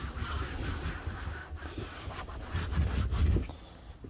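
Microfibre cloth rubbing back and forth over a van's plastic front grille, wiping it down with panel wipe degreaser before the trim is dyed. About three seconds in there are two dull low thumps, and then the rubbing stops.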